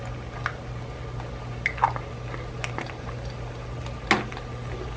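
Scattered small pops and crackles from the Stanley camping pot heating on a Dash mini rice cooker as olive oil is poured over the pasta, over a steady low hum. The sharpest pop comes about four seconds in.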